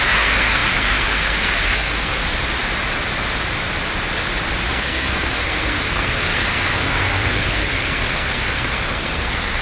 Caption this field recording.
Thunderstorm, Sony PCM D50 + Soundman OKM II